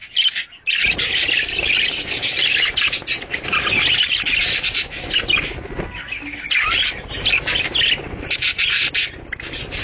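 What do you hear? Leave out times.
Budgerigars chattering: a dense, nonstop run of fast chirps and clicks.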